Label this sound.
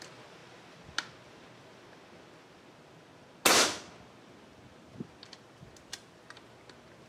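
air rifle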